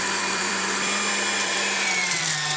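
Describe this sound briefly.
Moulinex centrifugal juicer running loud and steady while shredding carrots, a constant motor hum under a coarse grinding noise. The hum sags and wavers in pitch several times as the motor is loaded by carrots being pushed onto the grater disc, with a few short knocks.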